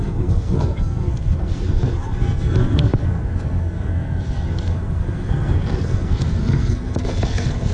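Wind rumbling on the microphone over water lapping at the side of a small boat. Near the end there is splashing as a shovelnose shark thrashes at the surface beside a landing net.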